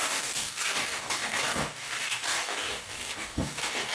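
Long latex twisting balloons squeezed and rubbed between the hands, giving a run of irregular squeaks and rubbing scrapes. The squeezing works the air along the balloons so they are easier to twist.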